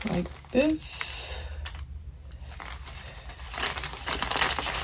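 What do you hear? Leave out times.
Artificial berry garland being handled and bent into a ring: its little balls and wire stems rustle and click against each other in bursts.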